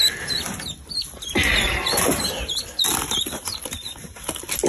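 Newly hatched runner duck ducklings peeping in short, high chirps throughout, with several bursts of rustling and scuffling as they are handled and grabbed among the debris.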